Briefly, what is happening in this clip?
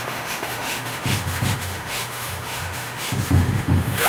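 Microfiber towel scrubbed back and forth over car paint with short, quick strokes, working off stubborn contamination that a clay bar would not lift.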